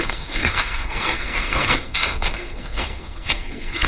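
Glossy pages of a large hardcover art book being turned one after another: a series of short paper rustles and flaps.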